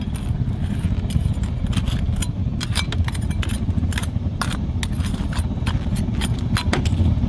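A metal spoon scraping and clinking against the inside of a crucible as thick, half-set molten lava rock is dug out, in many short sharp clicks and scrapes. Under it runs a steady low roar.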